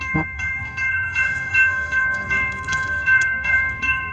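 A railroad grade-crossing warning bell ringing with rapid, evenly repeated strikes, about two to three a second, while the gates are down for an approaching train.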